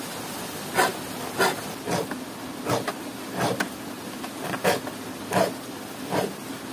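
A metal file rasping between the teeth of a rusty hand saw to sharpen them: short scraping strokes at a steady pace, about every two-thirds of a second.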